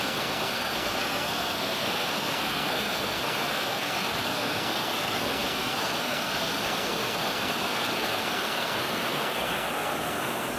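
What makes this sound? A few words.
stream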